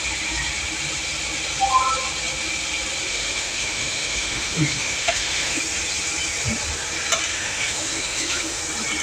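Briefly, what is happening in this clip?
Chicken adobo sizzling steadily in a stainless steel pan.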